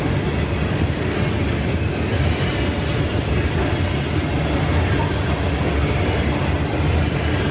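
Freight train of loaded covered hopper cars rolling past, a steady loud rumble of steel wheels on rail.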